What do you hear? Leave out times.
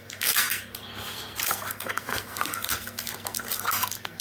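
Foil wrapper of a Magic.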